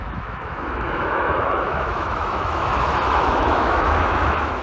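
Airbus A330-243 freighter's Rolls-Royce Trent 700 jet engines rumbling as it rolls out on the runway after touchdown, swelling about a second in and staying loud, then cut off abruptly at the end.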